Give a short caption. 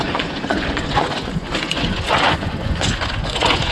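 Mountain bike ridden along a rough dirt singletrack: tyres rolling over dirt and rocks with many short rattles and knocks from the bike, under steady wind noise on the microphone.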